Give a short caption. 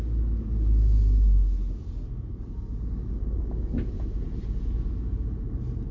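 Camping-car driving across a port quay, its engine and tyre rumble heard from inside the cab.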